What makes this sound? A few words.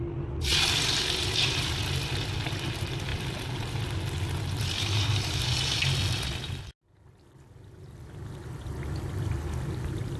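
frying oil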